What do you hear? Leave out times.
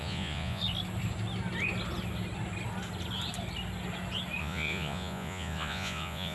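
Small birds chirping and calling in short, scattered notes, over a steady low rumble.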